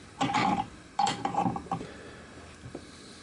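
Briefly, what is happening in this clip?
Adjustable spanner working on a brass boiler fitting.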